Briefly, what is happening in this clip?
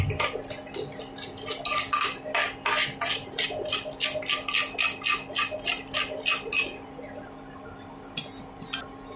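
Wooden spatula stirring thick mung bean paste in a nonstick pan, working the added sugar in.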